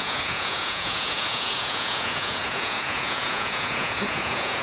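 Aerosol can of spray primer spraying in one continuous, steady hiss.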